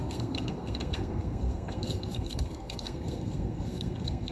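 Scattered light clicks and rattles as fingers tighten the screw of a 3D-printed plastic GoPro mount clamped onto a chain-link fence, over steady low background noise.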